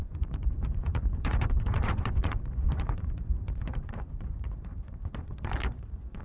Old Sarum, Salisbury, UK - 057 Planning notice in the wind.